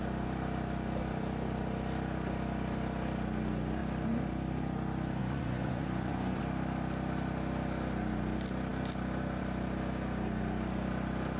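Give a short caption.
An engine running steadily at a low, even pitch that shifts slightly now and then, with a few light clicks.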